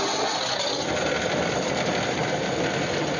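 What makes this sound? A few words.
lathe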